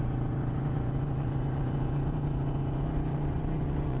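Harley-Davidson Sportster 883's V-twin engine running at a steady cruise, heard from the rider's seat with wind rushing past the microphone.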